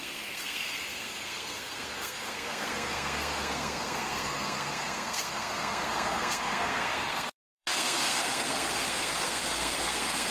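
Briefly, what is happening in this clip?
Road traffic noise: passing vehicles and a low engine hum, growing steadily louder, cut by two brief gaps of dead silence.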